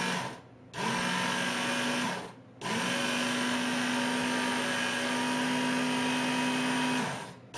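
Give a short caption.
Work Sharp Knife & Tool Sharpener's electric motor and abrasive belt switched on and off in repeated runs, each spinning up and winding down: a few short runs.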